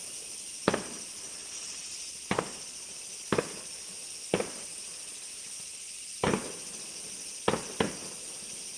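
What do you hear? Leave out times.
Fireworks going off.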